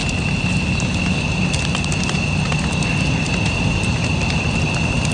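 Wood campfire burning in a metal fire ring, crackling faintly with scattered small pops. A steady high-pitched tone runs underneath.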